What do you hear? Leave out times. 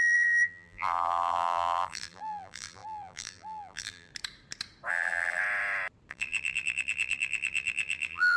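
Campo troupial (corrupião) singing loudly: clear whistled notes and downslurred whistles, broken by fast runs of rapidly repeated notes and a few harsh, rasping calls.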